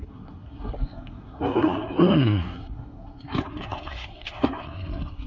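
Hands rinsing a freshly gutted fish in shallow seawater among rocks: a burst of splashing and sloshing about one and a half seconds in, followed by a few sharp knocks and clicks from the handling.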